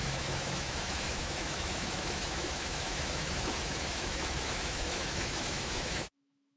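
Steady rush of a small garden waterfall pouring into a pond, which cuts off suddenly near the end, leaving near silence.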